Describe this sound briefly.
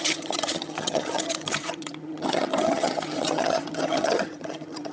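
Cardboard 2020 Donruss Optic Football mega box being torn open and handled, with irregular crackles, clicks and rustles of cardboard and foil card packs. A steady low hum runs underneath.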